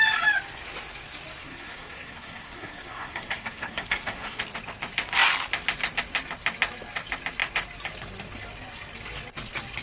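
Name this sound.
chicken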